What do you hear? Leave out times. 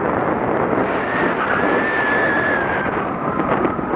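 Airflow of a paraglider flight rushing over an action camera's microphone: steady wind noise.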